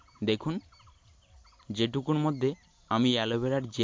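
Domestic fowl calling: a short call about half a second in, then longer, wavering calls from about two seconds in.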